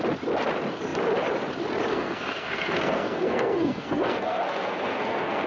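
Ex-Greater Anglia Class 317 electric unit running past on the scrap train, a steady rushing rumble with a few wavering squeals from the wheels. Wind buffets the microphone.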